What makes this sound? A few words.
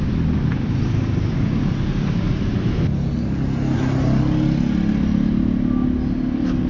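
vehicle engine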